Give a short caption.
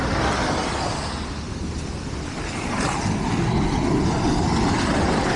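Black Sea surf breaking and washing up a pebble beach, the noise of the water swelling and falling away with each wave.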